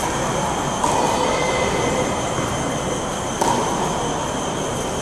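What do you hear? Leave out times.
Tennis ball being hit back and forth in a rally on an indoor hard court.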